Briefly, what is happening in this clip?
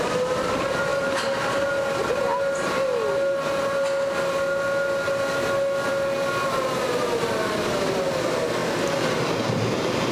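Ride machinery whining as the arm brings the riders back to the platform.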